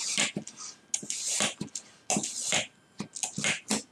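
Latex modelling balloon with a pinhole leak being handled: a run of sharp rubbery snaps and squeaks, with a hiss of air in the first second or so.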